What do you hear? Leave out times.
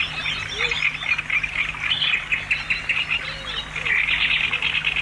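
Chorus of small songbirds chirping and trilling.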